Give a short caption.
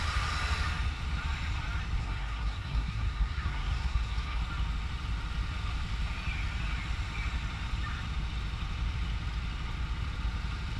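Road traffic with heavy trucks passing, over a steady low rumble.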